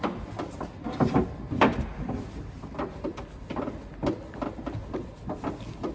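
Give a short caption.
Irregular clicks, taps and rustles of hands working on a car's tailgate and its trim and fittings.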